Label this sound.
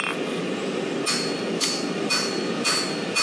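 hammer on anvil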